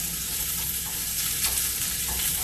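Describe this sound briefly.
Patty pan squash, carrots and spinach sizzling in a frying pan while a spatula stirs them, with a few light scrapes of the spatula against the pan.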